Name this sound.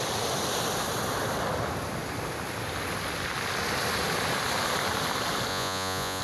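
sea waves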